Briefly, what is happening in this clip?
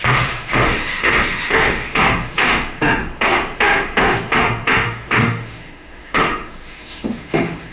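Hammer blows on the old kitchen counter's masonry during demolition.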